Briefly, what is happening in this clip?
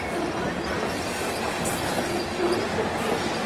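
Freight train of covered hopper cars and tank cars rolling past: steady wheel-on-rail noise with irregular clicking and clacking of the wheels over the rail joints.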